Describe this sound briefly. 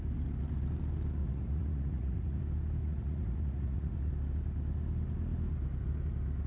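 Sport motorcycle engine running steadily at cruise.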